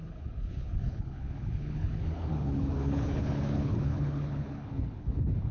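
A motor vehicle passing close by: its engine hum and tyre noise swell over a few seconds and fade near the end. Wind is buffeting the microphone.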